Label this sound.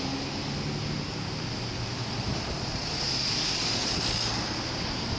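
car traffic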